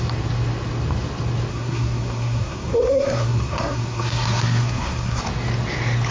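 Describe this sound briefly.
Domestic cat purring, a low steady purr that pulses in and out.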